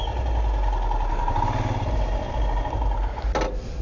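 Motorcycle engine running at low speed under a heavy low rumble on the microphone. A sharp knock comes about three and a half seconds in, after which the sound drops away.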